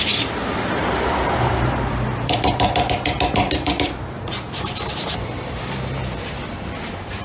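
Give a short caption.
Small shoe brush working colour-restoring cream into a faded leather shoe upper in quick, short strokes: a steady, scratchy rubbing.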